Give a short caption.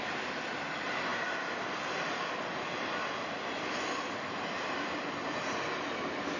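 Intermodal freight train cars rolling steadily past at a grade crossing: wheels on rail, with a thin wheel squeal.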